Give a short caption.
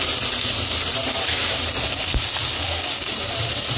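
Freshly chopped onion sizzling in hot oil in a kadhai, a steady crackling hiss.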